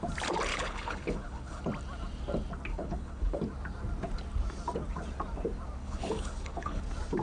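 Small waves lapping and knocking irregularly against the hull of a drifting fishing boat, over a steady low wind rumble. A single short honking bird call comes about half a second in.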